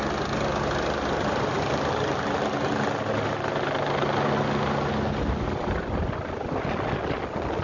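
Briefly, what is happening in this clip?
Rescue helicopter flying low overhead, its rotor beating steadily and loud.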